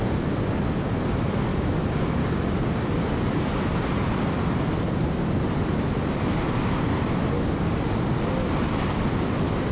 mirns: mirnser kliff - the city, the country & me: reed bends in the wind
reed bends in the wind
the city, the country & me: june 23, 2013
Mirns, The Netherlands